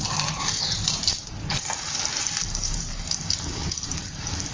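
An egg omelette sizzling and crackling in hot oil in a frying pan as it is turned over with a spatula and fries on its second side. The hiss is busiest in the first second and a half.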